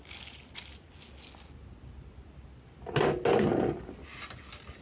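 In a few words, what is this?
sequins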